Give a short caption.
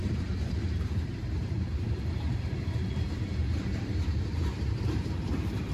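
Freight train of tank cars rolling past close by: a loud, steady rumble of steel wheels on rail with a constant fine clatter.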